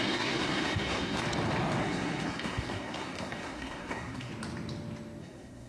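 The band's final chord dying away in the hall, with a steady held tone fading out, while a few faint, scattered hand claps sound in the first three seconds; then near silence.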